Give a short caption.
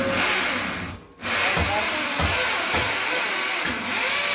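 Electric arc welding on steel angle bars.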